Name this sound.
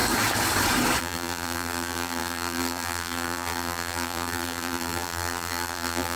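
boiling sauce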